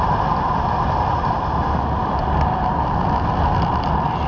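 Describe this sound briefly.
Wind rushing over a camera microphone on a moving bicycle, with a fluctuating low rumble and a steady hum of tyres rolling on asphalt.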